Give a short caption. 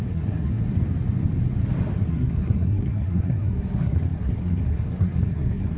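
Boeing 787 cabin sound as the GEnx engines go from low power to takeoff thrust: a steady engine hum and rumble.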